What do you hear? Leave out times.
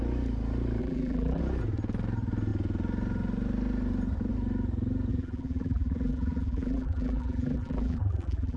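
Off-road motorcycle engine running at low revs as the bike picks its way up a rutted, rocky trail, the revs rising and falling several times.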